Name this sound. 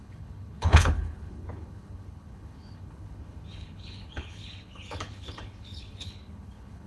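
engine mounting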